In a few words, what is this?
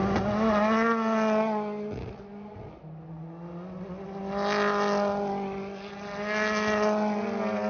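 race car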